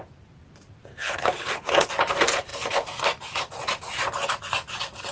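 Scissors cutting a sheet of paper into strips, a rasping rustle of blade and paper that starts about a second in and goes on in short uneven strokes.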